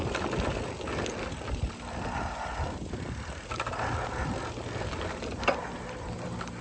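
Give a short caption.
Mountain bike coasting downhill on a dirt trail: the freewheel hub ticks, and the bike rattles and clatters over bumps, with tyre noise on the dirt.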